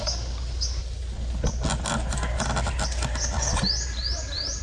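Outdoor ambience: a steady low rumble with a few sharp clicks or knocks in the first seconds, then, from a little past halfway, a series of short, high, rising chirps repeating about two or three times a second, most likely a bird calling.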